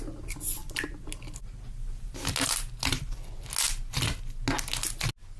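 Foam-bead slime (floam) crackling as fingers poke into it, then a run of loud crunches as a fist squeezes a lump of it. The sound cuts off suddenly a little past five seconds.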